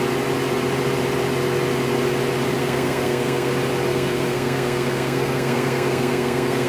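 Steady low electrical hum over a faint hiss, with no ringing or call audio heard.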